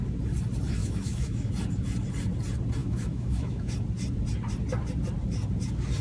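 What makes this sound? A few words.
paintbrush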